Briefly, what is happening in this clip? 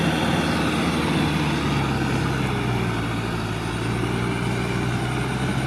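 Kubota M6040SU tractor's four-cylinder diesel engine running steadily under load as it pulls a rear rotary tiller through a flooded rice paddy.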